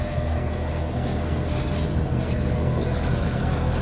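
Mini excavator's diesel engine running steadily.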